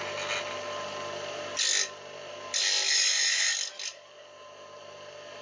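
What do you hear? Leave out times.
Small bench saw-blade grinder starting up and running with a steady motor hum. Four short bursts of grinding break in as carbide-tipped saw teeth are touched against its diamond wheel.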